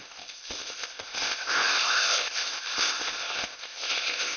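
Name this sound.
plastic wrap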